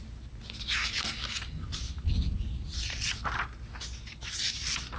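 Pages of a large paper book being turned and handled: several soft rustles and swishes, with one sharp click about a second in.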